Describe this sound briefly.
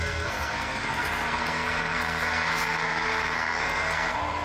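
Steady engine hum under outdoor background noise.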